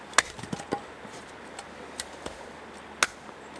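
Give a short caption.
Small hatchet chopping and splitting short lengths of firewood: about ten sharp strikes at irregular intervals.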